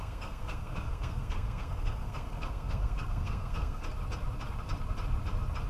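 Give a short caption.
Small fishing boat's engine running steadily at slow trolling speed: a constant low rumble with a fast, even ticking over it.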